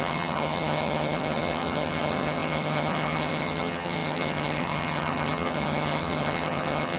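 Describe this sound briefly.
Injection moulding machine running: a steady, even machine noise with a thin, constant high whine over it.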